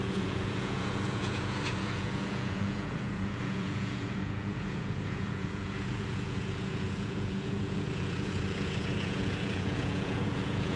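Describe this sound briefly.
Two riding lawn mowers, an MTD and a Craftsman, running steadily as they cut grass.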